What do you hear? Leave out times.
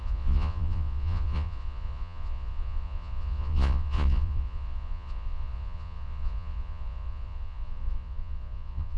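Classic Fiat 500's air-cooled two-cylinder engine running steadily under way, with a low road rumble.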